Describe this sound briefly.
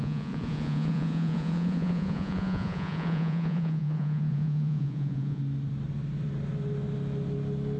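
Honda CBR1000 motorcycle's inline-four engine under way, its pitch rising and falling with the throttle.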